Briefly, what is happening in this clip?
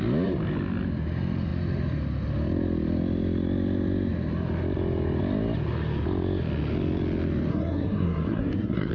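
Honda CRF250R's single-cylinder four-stroke engine being ridden around a motocross track, its pitch rising and falling over and over as the throttle is opened and shut through the gears and jumps.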